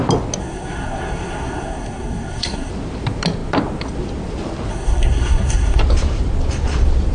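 Sharp metallic clicks and knocks as Honda RA100E V10 pistons and connecting rods are handled during teardown, one piston being set into a plastic parts tray. A low rumble with faint ticks follows from about halfway.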